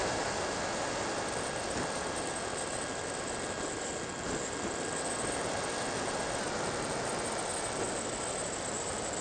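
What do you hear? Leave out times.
TechOne Mercury RC plane's electric motor and propeller, heard through its onboard camera: a steady whine that steps up and down in pitch a few times as the throttle changes, over loud wind rush.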